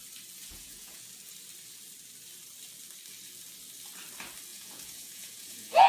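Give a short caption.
Meat sizzling on an open electric contact grill, a steady even hiss.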